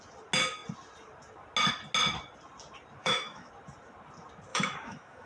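Spoon striking the glass mixing bowl full of guacamole: five sharp clinks at uneven intervals, each with a brief glassy ring.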